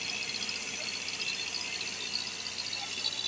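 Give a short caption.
Rice mill running steadily: an even machine hum with a dense, high hiss over it.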